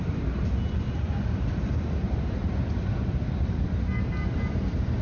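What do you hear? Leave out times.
Steady low rumble of city street noise, traffic mixed with wind buffeting the microphone, with faint voices in the distance.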